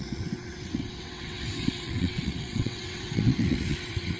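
Rice combine harvester engine running steadily, with irregular wind rumble on the microphone.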